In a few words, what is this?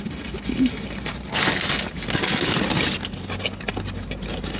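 paper wrapper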